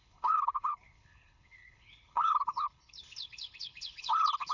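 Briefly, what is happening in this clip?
Zebra dove calling.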